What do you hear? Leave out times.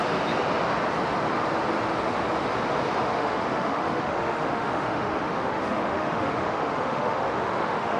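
Steady airport noise: a continuous roar of aircraft engines across the apron.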